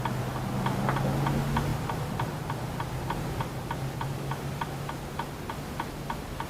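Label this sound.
ticking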